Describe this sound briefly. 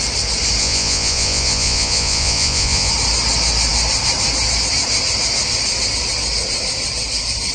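Cicadas droning in a steady chorus, one continuous high-pitched buzz.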